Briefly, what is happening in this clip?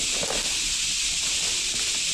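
Steady high-pitched drone of insects in the summer woods, with a few faint clicks.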